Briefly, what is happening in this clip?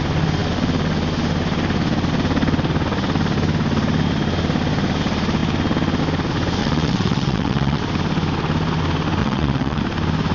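NH90 helicopter running on the ground at idle, its twin Rolls-Royce Turbomeca RTM322 turboshaft engines and main rotor turning. It is a loud, steady drone with a fast low flutter and a thin high whine above it.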